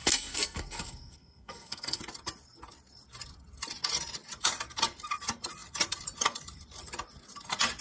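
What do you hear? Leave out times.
Pliers clicking and scraping against the rusty pressed-steel frame of a 1957 Tonka toy truck.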